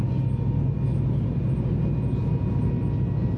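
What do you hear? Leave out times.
Siemens Mireo (class 463) electric multiple unit running under full power, heard from inside: a steady low rumble of wheels and running gear with a thin traction-drive whine that climbs slowly in pitch as the train gathers speed.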